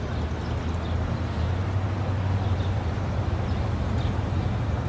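Low, steady engine rumble of a classic American car driving slowly toward the listener, growing slightly louder, with faint scattered ticks above it.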